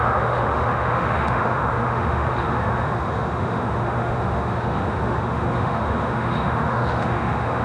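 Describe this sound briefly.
Steady outdoor background hum and rumble, with a low constant drone.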